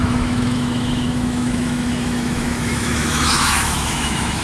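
Road and engine noise of a car driving along a paved road, heard from the car. Another vehicle passes close by about three and a half seconds in.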